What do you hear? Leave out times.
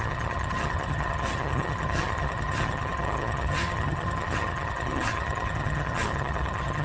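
Juki HZL-7800 computer sewing machine running steadily while stitching a picot shell edge on fabric: an even motor whine over the needle mechanism's rapid rumble.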